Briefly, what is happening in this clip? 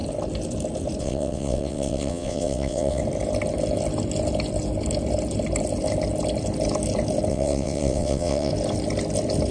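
Small aquarium's filter running: water trickling and splashing steadily into the tank, with a faint steady hum underneath.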